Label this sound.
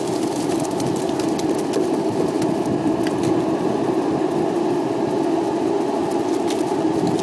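skateboard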